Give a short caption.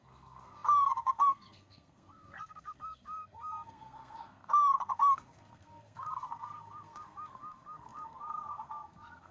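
Zebra dove (local perkutut) singing: a repeated cooing phrase of fast stuttering notes.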